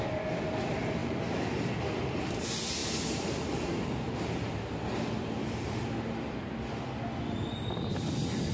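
R68A subway train rolling slowly past the platform with a steady rumble of wheels on rail. Twice, about two seconds in and again near the end, there is a burst of high-pitched screeching wheel noise.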